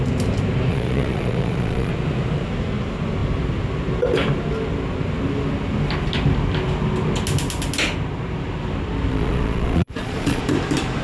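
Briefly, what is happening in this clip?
Popcorn popping in hot oil in a lidded saucepan on a gas burner.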